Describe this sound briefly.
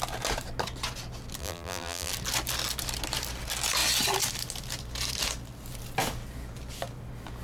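Plastic shrink wrap on a sealed Topps Finest baseball card box being slit with a utility knife and torn off, crinkling in bursts. Sharp clicks and taps come as the box and its packs are handled.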